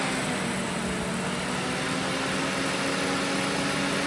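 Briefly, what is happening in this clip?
The three cooling fans of an AMD Radeon R9 280X graphics card running, a steady whirring hum with several held tones over a rush of air.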